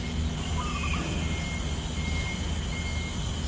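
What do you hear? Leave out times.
Outdoor background: a steady low hum.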